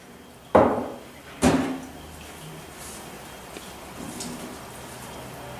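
Two sharp knocks of a teaspoon and china mug being handled at a stainless steel kitchen sink, about a second apart, each with a brief ringing tail, followed by faint handling sounds.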